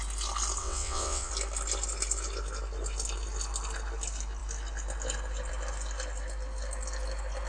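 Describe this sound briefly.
Freshly boiled water poured from a kettle into a tall glass jar, splashing steadily as the jar fills.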